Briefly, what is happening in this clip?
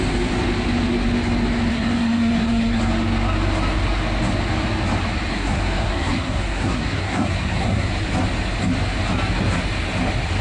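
Strasburg Rail Road No. 90, a 2-10-0 Decapod steam locomotive, approaching and running past close by: steam hissing and running gear clanking.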